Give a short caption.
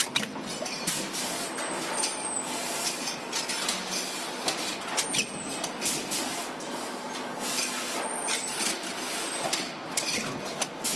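Mechanical stamping presses running with a pneumatic sheet-metal transfer feeder cycling: a steady factory din full of metal clanks and knocks.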